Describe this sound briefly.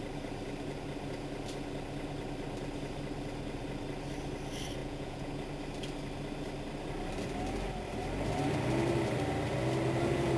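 Mercedes-Benz Citaro city bus engine idling steadily at a stop.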